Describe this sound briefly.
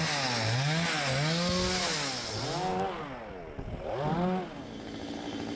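Stihl two-stroke chainsaw cutting eucalyptus wood.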